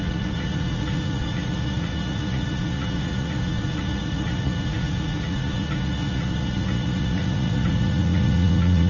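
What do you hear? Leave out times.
Blaupunkt Stockholm valve radio warming up.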